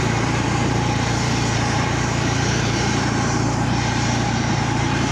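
Snowblower engine running steadily while the machine throws snow.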